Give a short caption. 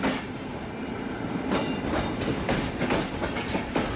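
Passenger coaches and car-carrier wagons of a train rolling slowly past, their wheels clicking irregularly over rail joints, over a steady hum of rolling noise.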